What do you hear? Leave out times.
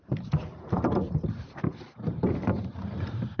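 Boards knocking and clattering as they are handled.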